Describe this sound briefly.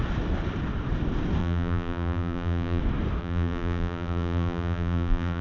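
Airflow rushing over an action camera's microphone during a tandem paraglider flight: a loud, steady wind roar.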